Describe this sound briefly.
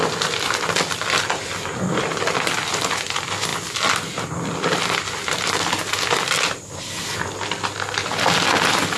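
Homemade gym chalk blocks being crushed and crumbled between bare hands in a heap of chalk powder.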